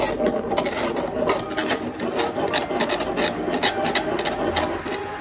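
Plastic drinking straw being worked up and down through the lid of a plastic cup of thick drink, making a run of short scraping and squeaking rubs that thin out near the end.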